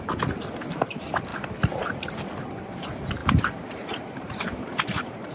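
Footsteps crunching in fresh snow at a steady walking pace, about two steps a second.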